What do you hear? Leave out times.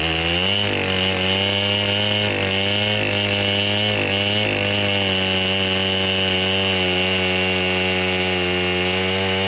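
Neotec 8105 two-stroke chainsaw on a chainsaw mill, ripping the first pass along a log.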